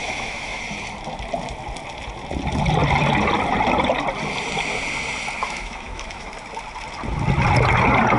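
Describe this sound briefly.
Scuba diver breathing underwater through a regulator: a hissing inhale.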